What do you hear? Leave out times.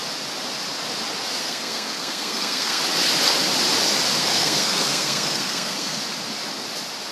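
Surf washing onto the beach.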